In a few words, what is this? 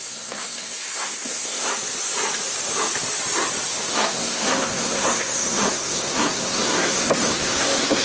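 steam locomotive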